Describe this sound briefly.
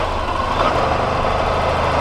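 Honda VFR1200X Crosstourer's V4 engine running steadily as the motorcycle is ridden along, its pitch rising and falling a little several times.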